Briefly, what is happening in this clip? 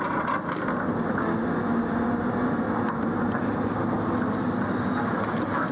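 Heavy logging machine's diesel engine running steadily at working speed while its hydraulic boom swings the Rotobec grapple saw head and clamps it onto a stump.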